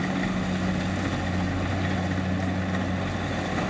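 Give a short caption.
Kubota DC-70 Plus rice combine harvester running as it cuts rice.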